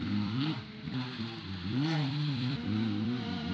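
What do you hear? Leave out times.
Rally car engine revving hard as it drives the stage, its pitch rising and dropping several times as the driver goes on and off the throttle.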